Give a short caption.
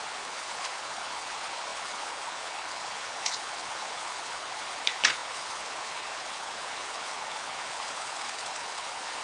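Steady background hiss with a few small sharp clicks of a precision screwdriver and tiny plastic model-kit parts being handled.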